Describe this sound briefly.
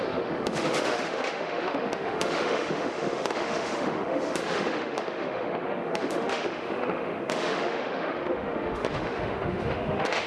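Many distant fireworks and firecrackers going off at once across a city: a steady crackling din with frequent sharp bangs on top of it, and now and then a short rocket whistle.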